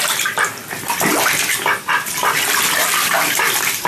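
A Cayuga duck bathing in a bathtub, splashing the water in irregular bursts as it dips and shakes its head.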